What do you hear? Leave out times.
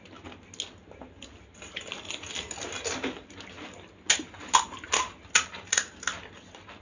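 Close-miked eating of pani puri: crisp, hollow puri shells crunching in a run of sharp cracks, with wet chewing in between.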